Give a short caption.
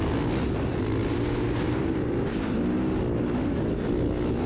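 KTM 450 dirt bike's single-cylinder four-stroke engine running hard, its revs rising and falling continually as it is ridden at speed over sand dunes.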